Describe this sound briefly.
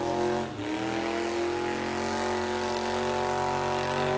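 Car engine held at high revs while the car spins its tyres in loose dirt.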